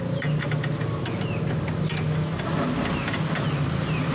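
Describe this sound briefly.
Sharp metallic clicks and clinks, irregularly spaced, of a wrench working the bolts of a Hyundai Atoz's front brake caliper. They sound over a steady low hum.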